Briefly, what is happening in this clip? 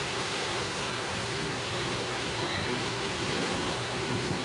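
Factory-hall ambience: a steady hiss of air-handling and machinery.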